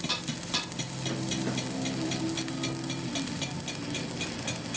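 Electric arc welding on a truck rear axle spindle joint: the arc's steady crackling sizzle over a low steady hum, stopping abruptly just before the end as the arc is broken.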